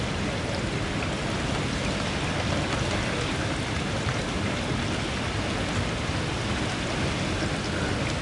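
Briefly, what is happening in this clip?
Steady rushing noise of hurricane wind and rain outside a screened window.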